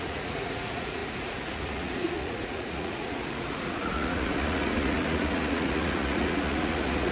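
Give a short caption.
Automatic tunnel car wash machinery running.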